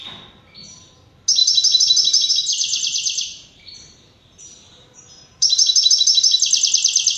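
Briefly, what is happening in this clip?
European goldfinch singing.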